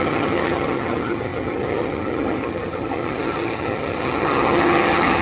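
A steady rumbling soundtrack noise with a few faint held tones running through it, no clear rhythm or single event.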